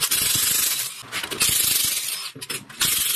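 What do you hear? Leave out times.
Cordless impact driver backing out the crankcase-cover bolts of a Briggs & Stratton single-cylinder engine, run in a string of short bursts.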